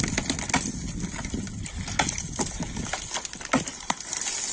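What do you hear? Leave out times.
Ice being chopped with a hand tool.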